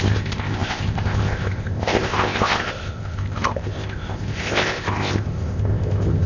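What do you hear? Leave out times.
A small boat's motor running steadily with a low hum, with irregular surges of water noise over it.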